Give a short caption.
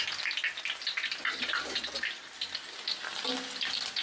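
Garlic frying in hot oil in an aluminium wok: a steady sizzle full of sharp crackles and pops.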